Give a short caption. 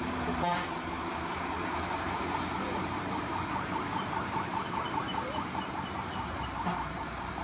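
Heavy diesel trucks running in road traffic.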